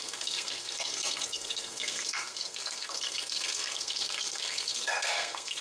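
Salmon patties frying in hot oil in a cast iron skillet: a steady sizzle with small crackles and pops. About five seconds in, the sizzling flares up louder as a utensil dips into the hot grease to spoon some of it out.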